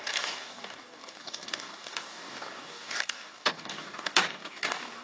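Inline hockey play: scattered sharp clacks and knocks of sticks and puck on the asphalt and boards, the loudest about four seconds in.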